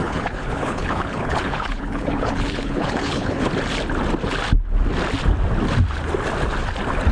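Water splashing and sloshing as a mesh basket of freshly dug purple varnish clams is swished in shallow tidal water to rinse out the mud, with wind buffeting the microphone. The sound cuts out briefly near the end.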